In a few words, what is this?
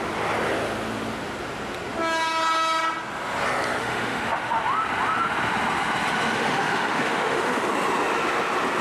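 train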